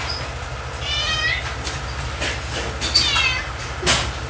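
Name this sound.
cat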